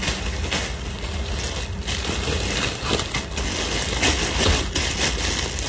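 Clothing fabric rustling and crumpling as a top and trousers are pulled off and handled, with a sharper thump about four and a half seconds in.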